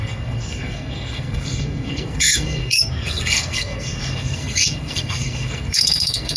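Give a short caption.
Lovebirds calling in an aviary: short, sharp, shrill chirps scattered throughout.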